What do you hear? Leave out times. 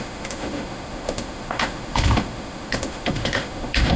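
Typing on a computer keyboard: a search query keyed in short bursts of keystrokes with brief pauses between them.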